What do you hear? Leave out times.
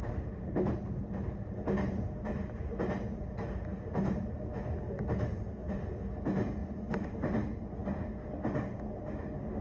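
Meitetsu electric train running along single track, heard from inside the leading car: a steady low rumble and hum, with frequent clicks of the wheels over the rail joints.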